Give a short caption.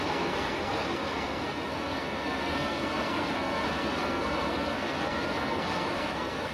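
Two coupled Romanian locomotives, an LE 5100 kW electric and a 060-DA (LDE 2100) diesel-electric, moving slowly while shunting, with a steady rumble of wheels and running gear. High-pitched wheel squeal.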